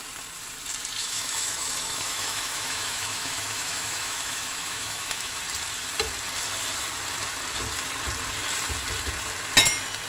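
Beef steaks sizzling steadily as they fry in a hot pan in the oil already on the meat, with a spatula moving them about. A sharp knock comes near the end.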